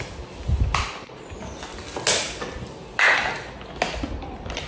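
A few separate sharp taps and knocks of plastic feeding bottles and containers being handled in a wicker basket, the loudest a little over three seconds in.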